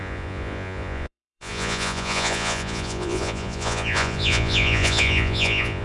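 Plastic bag crinkling as gloved hands work grease out of it, with a bird chirping a quick run of about five short falling calls about halfway through.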